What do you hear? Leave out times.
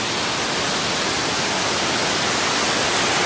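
Sea surf breaking on a sandy beach.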